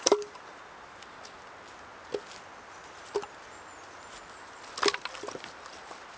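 Cut logs knocking against each other as they are stacked into a woodpile. A loud wooden clonk with a short ring comes just after the start, then two lighter single knocks, and a quick cluster of knocks about five seconds in.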